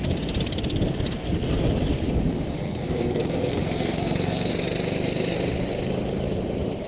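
Rental kart's engine running at low speed as the kart rolls slowly, rough at first, then a steadier drone that drops off in loudness near the end.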